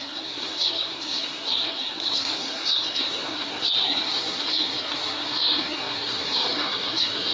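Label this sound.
bird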